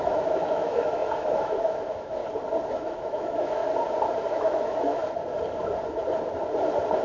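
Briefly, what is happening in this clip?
Underwater ambience in a deep diving pool: a steady hum and hiss through the water, with a few faint ticks.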